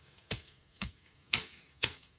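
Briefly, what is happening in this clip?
Steady, high-pitched insect chorus of crickets.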